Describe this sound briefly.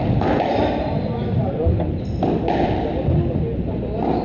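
Squash rally.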